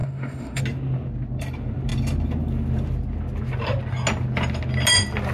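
Metal clinking and scraping as tongs work hot steel clamped in a blacksmith's leg vise, with one loud ringing clink about four and a half seconds in. A steady low hum runs underneath.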